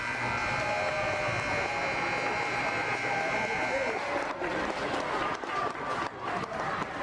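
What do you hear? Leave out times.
Crowd voices and children shouting in an ice rink.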